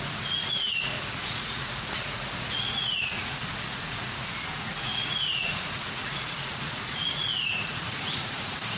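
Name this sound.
animal call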